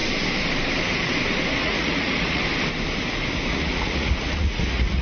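Rushing of a swollen, muddy river in monsoon flood: a steady, loud hiss of fast water. From about four seconds in the water sound drops away and uneven wind buffeting on the microphone takes over.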